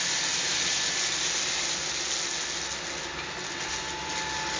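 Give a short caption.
Bosch Unlimited BCS111GB cordless stick vacuum running on turbo mode.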